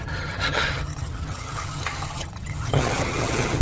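A person breathing close to a helmet-mounted microphone over a low steady hum, with a louder breath-like hiss near the end.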